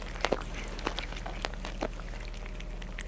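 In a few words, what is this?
cats eating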